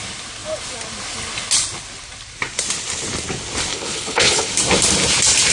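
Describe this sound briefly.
A machete chopping into wood: a string of sharp, separate strikes.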